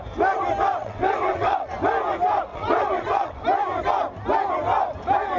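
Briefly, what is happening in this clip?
A crowd of soccer fans chanting and shouting together in a steady repeating rhythm, with a hand-carried drum beaten along.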